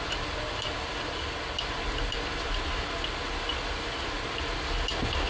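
Hand brayer rolling paint across a gel printing plate, with light clicks at irregular intervals over a faint steady hum.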